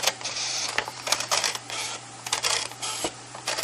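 Scissors snipping through white cardstock in a quick run of short, irregular cuts, trimming away a side flap.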